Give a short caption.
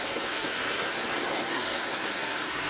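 Motorboat engine running steadily at speed, with a constant rushing hiss of water churning past the hull.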